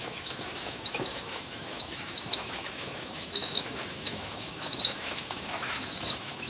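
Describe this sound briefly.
Steady chorus of insects with a pulsing high buzz, over scattered footsteps on a gravel path.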